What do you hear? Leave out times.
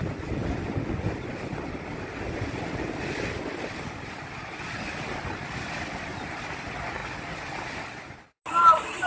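Typhoon wind and heavy rain: a steady rushing noise that swells and eases with the gusts.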